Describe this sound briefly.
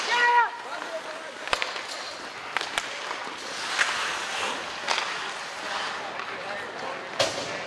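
Ice hockey game in play: sharp clacks of sticks and puck on the ice and boards and skates scraping, under spectators' scattered shouts and chatter.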